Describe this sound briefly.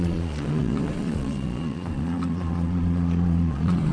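Infiniti G35 coupe's 3.5-litre V6 through a muffler- and resonator-deleted single 3-inch exhaust, loud, as the car pulls away slowly.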